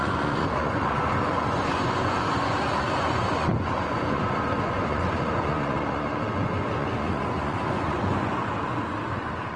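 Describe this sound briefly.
Sur-Ron X electric dirt bike riding along, its motor whine rising and falling in pitch several times as it speeds up and slows, over a steady rush of wind and tyre noise.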